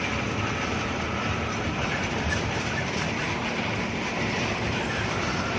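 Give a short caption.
Inside a Hino RK8 R260 diesel coach at highway cruising speed: steady engine drone mixed with tyre and road noise through the cabin.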